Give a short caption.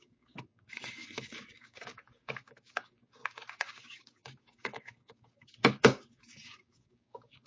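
Packaging of a box of sports trading cards being opened by hand: tearing, rustling and crinkling of wrap and cardboard, and scraping as the contents are handled.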